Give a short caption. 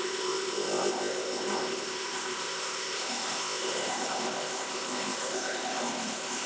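A CNC machine cutting cardboard. The rotary-tool spindle spins with a steady whine, and the stepper motors whine in repeated rising and falling arcs as the axes speed up and slow down along the toolpath.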